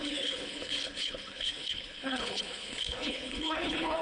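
Footsteps of people walking through a tunnel: short scuffs and clicks about two to three a second, with brief, unclear voices now and then.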